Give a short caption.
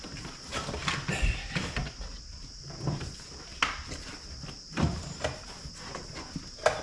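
Irregular knocks, thumps and rustles of car interior parts being handled and pressed into place: the floor carpet and the gear shifter and parking brake assembly in the floor of a Porsche Boxster.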